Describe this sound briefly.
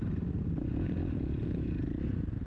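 ATV engine running under way on a trail.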